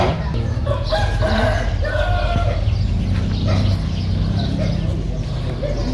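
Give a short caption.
Animal calls.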